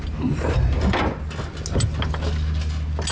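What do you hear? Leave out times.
Irregular knocks and metallic clinks of diesel fuel injectors and their hold-down clamps being pushed and tapped down into the cylinder head by hand, with a few louder knocks, over a steady low hum.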